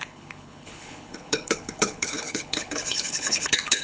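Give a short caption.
An egg cracked and its shell broken open over a ceramic bowl.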